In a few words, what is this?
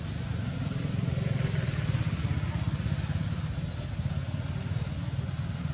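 vehicle engine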